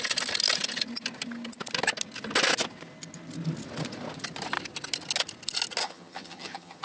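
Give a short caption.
Scattered metallic clinks, knocks and rattles of hand tools and car parts being handled during an engine and drivetrain removal.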